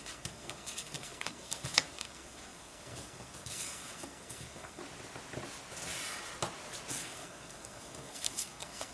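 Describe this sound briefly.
A sheet of white paper being folded by hand: irregular rustling and crackling, broken by many short sharp clicks and snaps as the paper is bent and creased.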